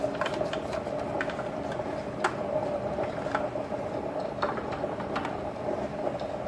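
Crackling log fire: irregular soft pops and clicks over a steady hiss.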